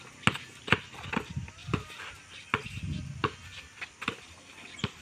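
Basketball dribbled on a packed dirt court: a series of about eight sharp thumps, roughly every half second to a second.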